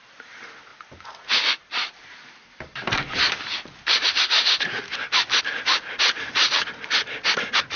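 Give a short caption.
A man sniffing hard like a tracking dog.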